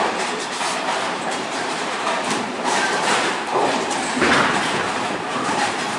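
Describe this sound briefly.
Bowling alley rumble: balls rolling on the wooden lanes and through the ball return.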